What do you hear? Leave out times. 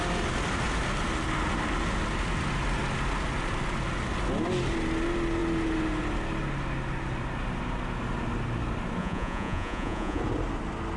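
Car engine being driven hard, its note rising under acceleration and dropping back several times, over a steady rumble of road and tyre noise.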